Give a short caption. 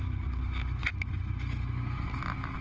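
Yamaha motorcycle's engine running steadily as the bike is ridden, heard from a camera mounted on the bike.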